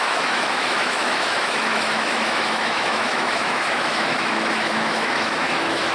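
Audience applauding: dense, steady clapping that starts abruptly and lasts about seven seconds.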